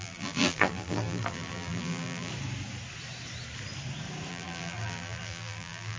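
A steady low hum runs throughout, with a few sharp knocks and short higher sounds about half a second in.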